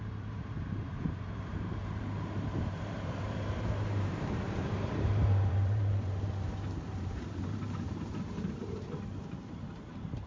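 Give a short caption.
A heavy farm machine's engine running with a steady low hum and rumble.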